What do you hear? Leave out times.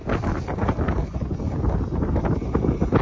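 Strong wind buffeting the microphone in uneven gusts.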